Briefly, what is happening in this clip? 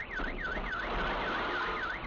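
A sudden crash as a truckload of earth and branches lands on the car, which sets off its car alarm.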